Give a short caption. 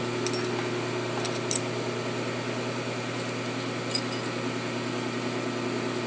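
A steady machine hum with several held tones. Over it come metal parts being handled and fitted onto the valve stems of a Cummins 855 diesel cylinder head.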